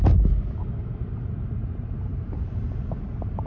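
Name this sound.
car door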